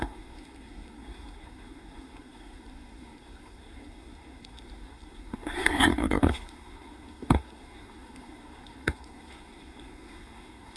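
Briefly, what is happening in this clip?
Small inflatable boat (Zodiac) drifting at sea.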